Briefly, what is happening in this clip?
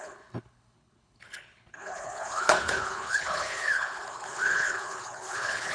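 Remote-control tracked aircraft tug's electric drive motors whining, the pitch rising and falling as it manoeuvres.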